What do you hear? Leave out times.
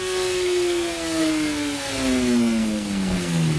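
2007 Honda CBR1000RR inline-four with an Akrapovic exhaust making full-throttle dyno pulls.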